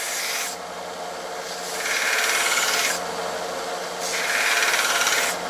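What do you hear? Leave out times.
Scheppach BD7500 belt sander switched on, running up to speed and running steadily. A small metal plate is pressed against the belt several times to round over its edges, each contact a louder rasping grind.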